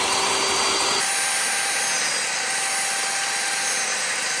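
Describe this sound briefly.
Jobsite table saw running steadily while a small wood block is fed along the fence to cut a quarter-inch rebate.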